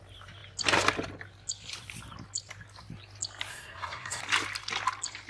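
Water sloshing and splashing in short, irregular bursts, the loudest about a second in and again about four and a half seconds in.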